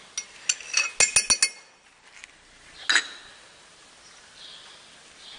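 Metal spoon clinking against a glass measuring cup while stirring soft-plastic bait mix that is not yet fully melted: a few light clinks, then three quick sharp ones about one and a half seconds in and a single one around three seconds. A louder knock near the end.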